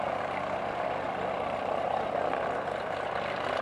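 Single-engine floatplane's engine and propeller running steadily as it taxis on the water.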